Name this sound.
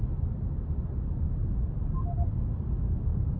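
car interior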